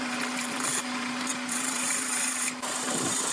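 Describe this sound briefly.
Wood lathe running with a steady hum while a hand-held gouge cuts into a spinning epoxy resin and bamboo root blank, the cutting hiss rising and falling with each pass.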